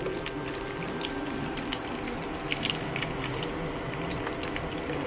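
Crab-brain fritters deep-frying in hot oil in a wok: a steady sizzle with scattered pops and crackles.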